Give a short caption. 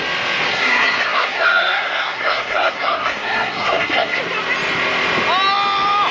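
Side-by-side dune buggy's engine revving up as it accelerates.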